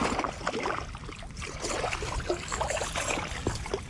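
A hooked largemouth bass splashing and thrashing at the water's surface as it is reeled in toward the bank, in a run of irregular small splashes.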